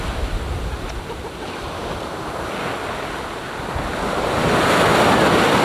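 Ocean surf breaking and washing up a sandy beach, swelling to its loudest about five seconds in as a wave rushes up the sand. Wind rumbles on the microphone.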